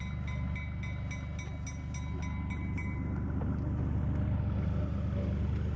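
A small diesel switcher locomotive pulling a passenger coach comes closer, its engine rumble growing louder. A bell rings about three times a second and stops about two and a half seconds in.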